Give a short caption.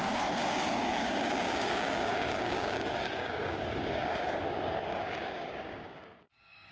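F-35A Lightning II's Pratt & Whitney F135 turbofan running at takeoff power: a loud, continuous jet roar as the fighter lifts off the runway.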